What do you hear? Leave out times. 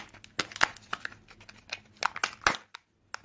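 Kinder Joy egg plastic wrapping being torn and crinkled by hand, with irregular crackling and small plastic clicks as the eggs are unwrapped and opened.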